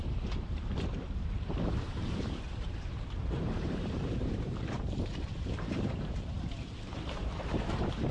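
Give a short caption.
Wind buffeting the microphone on an open boat at sea, a steady low rumble, with the run of boat engines and water around the hulls underneath.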